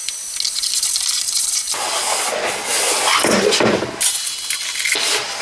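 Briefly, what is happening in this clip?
Self-adhesive foam sheet being handled and pressed onto a flap of the BMW E30 heater unit's hard plastic housing.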